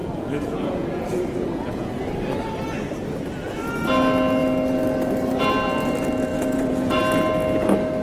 Maastricht, Pays-Bas - Onze-Lieve-Vrouw church
In front of the Onze-Lieve-Vrouw church, it's a cobblestones square. People are discussing quietly. I'm entering in the church and in the chapel, the door grinds, and after I go out. A touristic group is guided. At twelve, the bell is ringing angelus.
Maastricht, Netherlands, 20 October 2018, 12:00